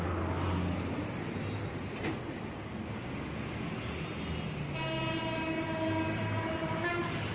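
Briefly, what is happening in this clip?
Busy city road traffic: a steady noise of passing vehicles.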